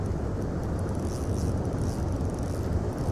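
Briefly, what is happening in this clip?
Steady rushing noise of fast-flowing water at a warm-water discharge outlet.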